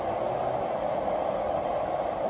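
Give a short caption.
Steady rushing of a shallow river running over rocks, an even noise that does not change.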